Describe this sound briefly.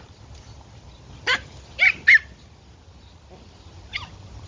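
Pomeranians barking in short, high-pitched barks that come in clusters with brief pauses between.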